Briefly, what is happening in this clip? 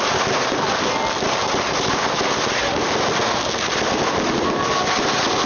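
Dense, unbroken crackling of many firecrackers and fireworks going off at once, a steady rattle of countless small pops.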